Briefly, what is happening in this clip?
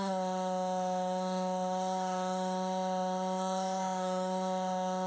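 Corded electric detail sander with a triangular pad switched on, its motor running with a steady, loud whine while pressed against the hard skin of a bare heel.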